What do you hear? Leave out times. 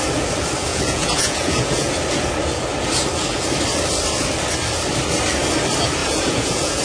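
Train carriage running along the rails: a steady rumble with a few faint clicks.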